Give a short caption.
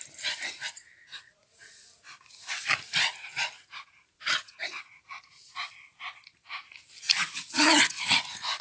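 Dog growling in play while tugging at a wooden stick. The growling comes in long rough stretches. Scuffling and sharp clicks run between them.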